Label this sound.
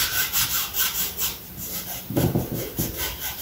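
pencil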